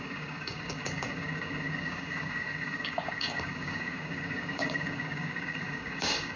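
A few light plastic clicks and taps from a measuring scoop, then a sharp snap about five and a half seconds in as a plastic lid is pressed onto a coffee tin. Under it a Thermomix hums steadily with a faint high tone while it heats water.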